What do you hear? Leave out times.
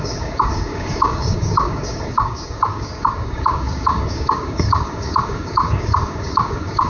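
Eastern chipmunk giving its repeated chip alarm call.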